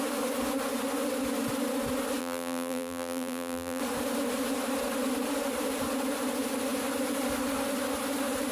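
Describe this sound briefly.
Thousands of honey bees in a dense cluster buzzing together in a steady, unbroken low hum that holds one pitch throughout.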